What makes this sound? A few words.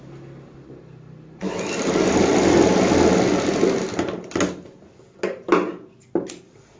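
sewing machine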